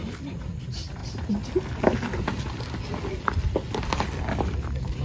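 Irregular clicks, knocks and rustling as people handle things in a car's open boot, over a low background haze.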